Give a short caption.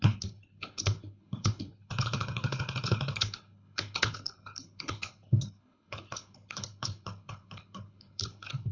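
Razer Huntsman Mini 60% optical-switch keyboard keys pressed in quick clusters of clicks.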